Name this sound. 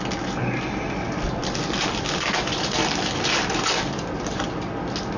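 foil wrapper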